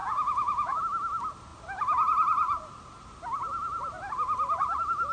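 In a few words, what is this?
bird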